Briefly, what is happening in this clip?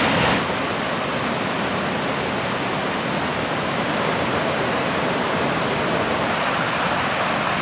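Waterfall water rushing over sandstone ledges.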